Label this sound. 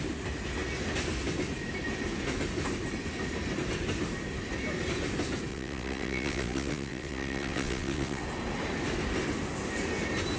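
freight train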